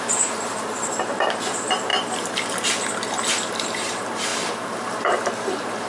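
Scattered clinks and knocks of a steel pot and a plastic tea strainer against a ceramic cup as hot herbal coffee is poured through the strainer, the loudest knock about five seconds in.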